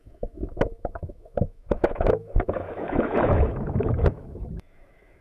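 A dock-diving dog heard through a GoPro on its back: sharp, irregular knocks and thumps as it runs, then about one and a half seconds in it hits the pool with a splash and turbulent rushing water. The water quietens to a lower churn as it swims near the end.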